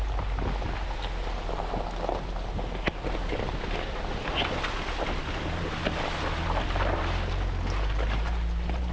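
Off-road vehicle creeping over a rough, rocky logging road: the engine runs with a low rumble while the tyres crunch over loose gravel and stones where a shallow creek washes across the road.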